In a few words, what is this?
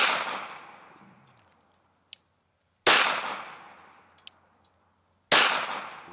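pistol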